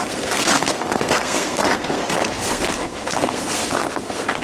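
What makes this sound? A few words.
footsteps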